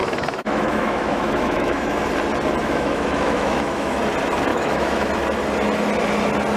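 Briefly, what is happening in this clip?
Steady loud mechanical drone.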